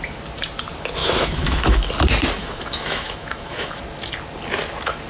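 A person chewing a mouthful of cereal, with scattered small clicks and one sharp click about two seconds in.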